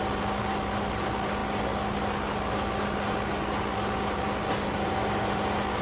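Steady hum and hiss of running industrial plant machinery: a constant low drone with a fainter higher tone above it.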